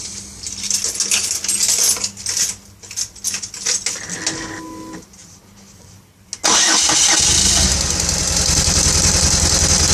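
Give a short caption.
BMW GS flat-twin (boxer) motorcycle engine being started.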